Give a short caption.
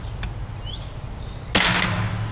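Hatsan Bullmaster semi-automatic PCP bullpup air rifle, regulated and in 4.5 mm calibre, firing four sharp shots after a long quiet stretch.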